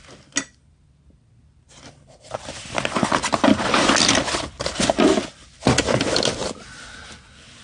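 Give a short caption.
Tools being handled in a steel toolbox drawer: a quick run of clicks, clinks and rustles.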